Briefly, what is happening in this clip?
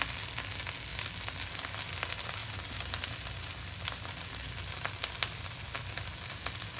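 Cabbage wedges in egg and tomato sauce sizzling softly in a frying pan, a faint hiss with fine crackles.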